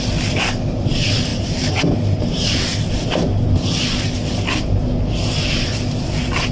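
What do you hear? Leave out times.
Gloved hands kneading a raw ground-meat embutido mixture in a bowl.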